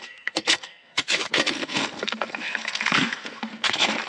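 A wooden-handled pick digging into rocky, gravelly ground. A few sharp strikes come in the first second or so, then steady scraping and crunching of dirt and stones, with one more sharp strike near the end.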